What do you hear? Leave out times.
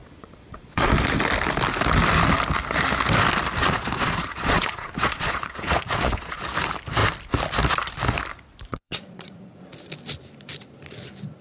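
Plastic snack pouch crinkling and rustling as granola is shaken out of it into a yogurt cup. After a short break, a plastic spoon stirs and scrapes inside the plastic yogurt cup in quick little clicks.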